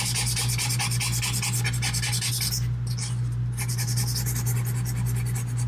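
Graphite being rubbed and blended on drawing paper with a torn-paper blending stump: quick back-and-forth scrubbing strokes, about six a second, that pause about two and a half seconds in and resume more softly.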